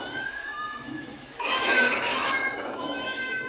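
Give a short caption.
Metal spoon stirring potato curry in an aluminium pot, clinking and scraping against the pot's side in scattered knocks.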